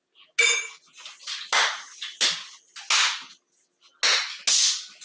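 Kitchen clatter: about seven sharp, unevenly spaced clanks and knocks of metal utensils against cookware and dishes. The first rings briefly.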